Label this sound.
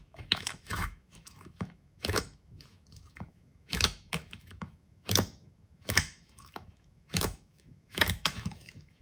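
slime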